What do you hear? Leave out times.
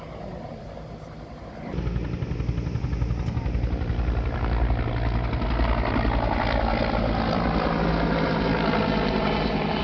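Helicopter flying low nearby.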